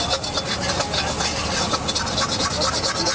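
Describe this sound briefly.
Metal spatula scraping against a black wok in quick, repeated strokes while egg bhurji is stir-fried.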